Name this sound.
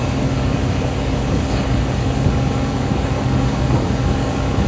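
power hammer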